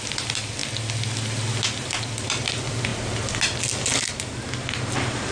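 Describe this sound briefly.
Scattered light crackles and clicks from coconut, dried red chillies and shallots dry-roasting in a kadai, mixed with the rustle and snap of curry leaves being stripped off their stem over the pan. A steady low hum runs underneath.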